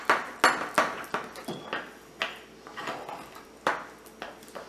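Metal spoon scraping and clinking against a ceramic bowl while stirring thick black royal icing, in irregular strokes about two or three a second at first, spacing out later.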